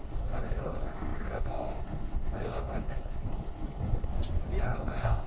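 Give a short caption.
Cabin noise of a Volvo B11R sleeper bus cruising on the highway: a loud, steady low road-and-drivetrain rumble with a faint steady hum above it. People talk briefly a few times in the background.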